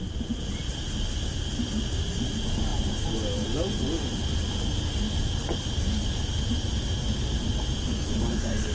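Steady low engine and road rumble heard inside a coach bus moving slowly in heavy traffic, with a steady high-pitched whine over it.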